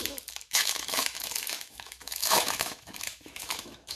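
Foil wrapper of a 2020 Topps Series One baseball card pack crinkling and tearing as it is pulled open by hand. It comes in repeated crackly bursts that fade out near the end.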